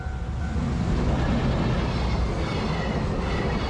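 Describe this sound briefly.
Container freight wagons rush past at close range, their wheels clacking in a steady rhythm over the rail joints.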